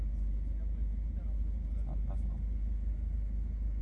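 Steady low rumble of a Daewoo car's engine and road noise heard inside the cabin, at an even level throughout.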